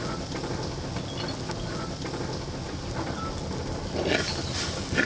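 Chopped tomatoes and a spice mixture sizzling in a hot clay pot while a wooden spoon stirs them. There are a few louder scrapes of the spoon against the pot near the end.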